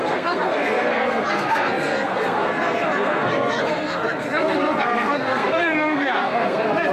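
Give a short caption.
Crowd chatter: many people talking at once, voices overlapping without a break.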